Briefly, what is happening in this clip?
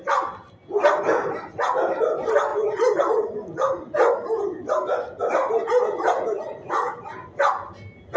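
Shelter dogs in kennel runs barking over and over.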